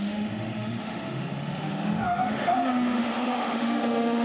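Two 6.6-litre diesel Nissan GU Patrols launching off the drag-strip start line at full throttle, engines running hard and getting louder. A high whistle climbs steadily in pitch over the first two seconds or so.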